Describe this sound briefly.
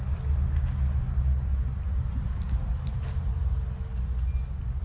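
Insects chirring in a continuous high-pitched drone, over a steady low rumble.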